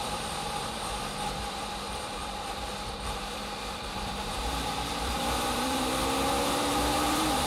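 An engine running steadily, growing louder over the last few seconds with a rising note.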